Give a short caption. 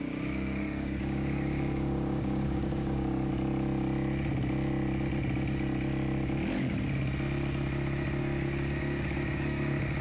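Honda CRF250's four-stroke single-cylinder engine, breathing through a full Yoshimura twin-pipe exhaust, catching on a cold start and running loud at a fast idle.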